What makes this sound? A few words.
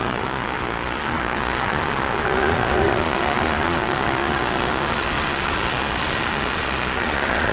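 jet engine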